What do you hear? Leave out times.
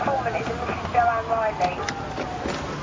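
A police car driving up, its engine a low steady hum.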